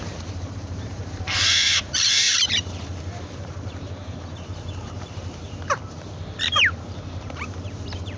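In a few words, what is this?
crow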